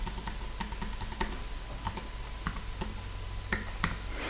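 Computer keyboard being typed on: quick, irregular key clicks, several a second, over a faint steady low hum.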